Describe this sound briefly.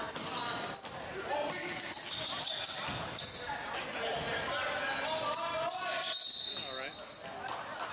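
Basketball game in a gymnasium: a ball bouncing on the hardwood floor amid players' and spectators' shouting, echoing in the large hall.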